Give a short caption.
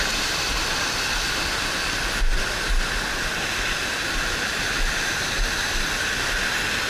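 Stream water running over a rocky streambed.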